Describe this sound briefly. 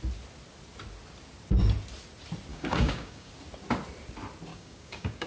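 Irregular knocks, thuds and clicks of household things being handled and set down.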